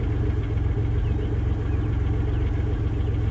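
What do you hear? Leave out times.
1998 Chevrolet Lumina LTZ's V6 idling steadily through Cherry Bomb glasspack mufflers, heard right at the tailpipe.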